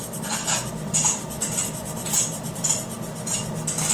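Coloured pencil scratching across paper in short, irregular shading strokes, about two or three a second, picked up close to the sheet.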